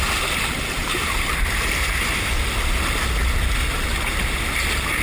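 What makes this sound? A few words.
boat hull water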